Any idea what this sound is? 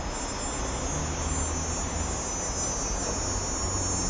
Soundscapes > Nature
Cicadas W breeze 2
Field recording of cicadas with the wind rustling branches